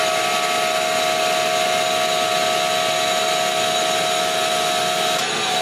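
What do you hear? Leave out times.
Metal lathe running and turning a metal bar, giving a steady motor-and-cutting whine with held tones.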